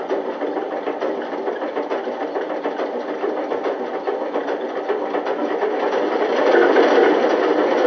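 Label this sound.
model train locomotive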